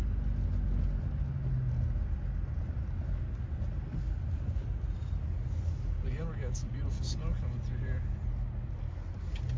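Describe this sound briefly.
Steady low rumble of a car driving on a wet, snowy road, with engine hum and tyre noise heard from inside the cabin.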